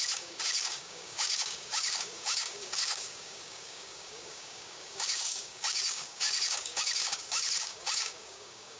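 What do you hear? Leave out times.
Airsoft electric gun (AEG), an AK-74M-based build with AR-15 parts, firing in short bursts over a steady hiss: a couple early on.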